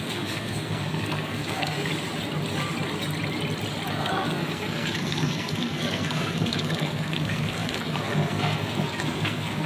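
Steady trickling and splashing of water running down over tiered live-seafood display tanks into the water below.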